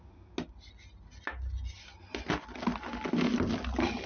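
A pressed block of reformed, dyed gym chalk squeezed in bare hands. It gives several sharp snaps as it cracks apart, then a denser crunching and crumbling near the end as it breaks down to powder.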